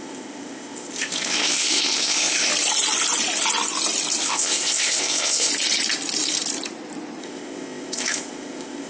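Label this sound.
sink water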